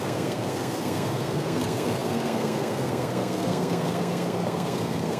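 Steady rushing wind noise. A faint low steady hum joins it about one and a half seconds in.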